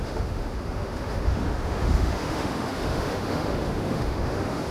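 Wind buffeting the microphone over the steady wash of breaking waves and boat wakes in choppy water, with gusty low rumbles and no clear engine note.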